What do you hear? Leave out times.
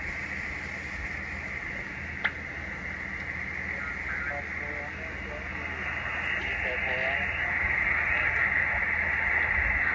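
Receiver static from the speaker of a Xiegu X6100 HF transceiver on the 20 metre band: steady band noise cut off sharply above the voice range, with faint warbling traces of weak signals now and then.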